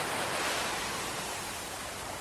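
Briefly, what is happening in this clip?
Outdoor harbour ambience.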